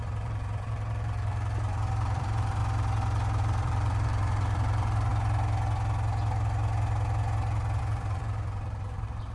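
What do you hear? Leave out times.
2012 Mitsubishi Montero Sport's 2.5-litre turbodiesel engine idling steadily, heard from the rear of the vehicle.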